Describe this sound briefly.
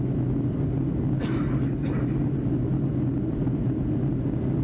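Steady, loud cabin drone of a Boeing 757-300 in flight: engine and airflow noise heard inside the cabin at a window seat over the wing.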